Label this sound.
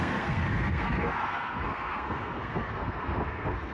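wind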